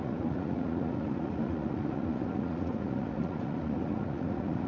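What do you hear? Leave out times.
Steady drone of an airliner cabin in flight: engine hum and rushing air.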